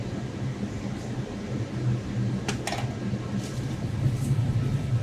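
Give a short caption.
Steady low hum of a kitchen ventilation fan.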